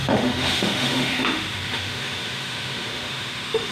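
A metal spatula clanks and scrapes against a stainless steel wok while spice paste sizzles in hot oil. There is a sharp clank about a third of a second in and a couple of lighter scrapes in the first second and a half, then steady sizzling.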